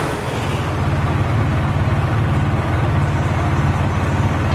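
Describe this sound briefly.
Honda CRF450L's single-cylinder four-stroke engine running at a steady idle.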